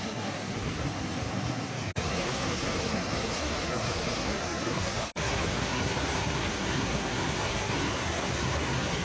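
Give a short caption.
Rushing water of a stream pouring down over rock ledges, a steady hiss.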